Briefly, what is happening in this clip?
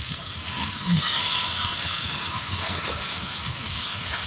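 Steaks sizzling on the grate of a charcoal grill over open flames.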